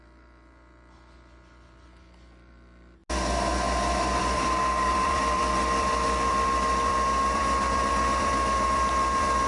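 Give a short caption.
Nespresso Vertuo coffee machine brewing. A click of the top button sets off a quieter whirring and pumping that changes in stages as it prepares the capsule.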